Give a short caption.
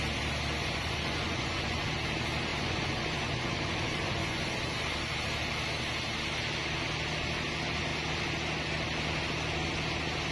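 Large sawmill band saw sawing lengthwise through a trembesi (rain tree) log. Its steady hiss of cutting runs over the continuous hum of the mill's drive.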